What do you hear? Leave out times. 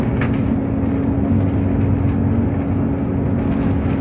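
Cabin noise of a bus at speed on an expressway: a steady low engine hum and road noise, with occasional light rattles.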